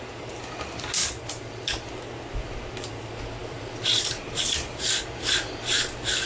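Two light clicks, then a quick run of about half a dozen short scratchy rubbing strokes, over a steady low hum.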